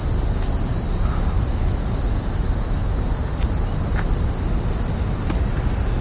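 A steady, high-pitched chorus of insects buzzing without a break, over a low rumble.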